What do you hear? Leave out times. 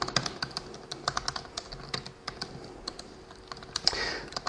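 Typing on a laptop keyboard: faint, quick, irregular key clicks as terminal commands are entered.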